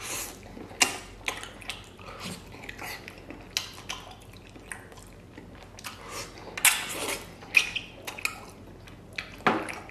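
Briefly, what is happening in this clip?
Close-miked eating: wooden chopsticks clicking and scraping irregularly against a porcelain rice bowl, with chewing and the sound of rice and braised pig trotter being shovelled from the bowl into the mouth.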